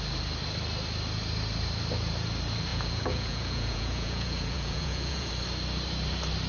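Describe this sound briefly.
Hollow knocks of bamboo poles striking one another as they are handled and laid out, coming singly and in short clusters.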